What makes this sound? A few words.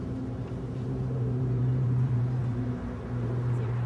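machine hum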